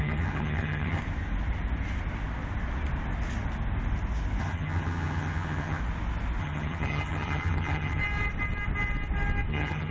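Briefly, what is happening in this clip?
Steady road-traffic rumble.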